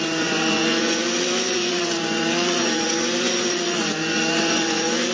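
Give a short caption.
Stihl petrol brushcutter running at high revs while cutting tall grass, the engine note wavering slightly under load.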